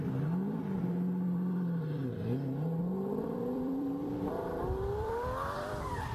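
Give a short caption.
Lamborghini Diablo V12 idling.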